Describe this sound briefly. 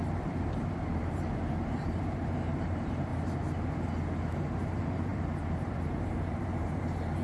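Steady cabin drone of a Boeing 737-800 in cruise, heard at a window seat beside its CFM56-7B turbofan engine: a constant deep rumble of engine and airflow that does not change.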